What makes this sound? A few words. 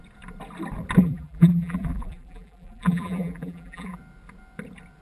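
water splashing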